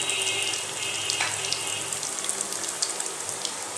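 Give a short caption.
Egg-and-crumb-coated fish fillets sizzling in hot oil in a pan, a steady crackle of many fine pops.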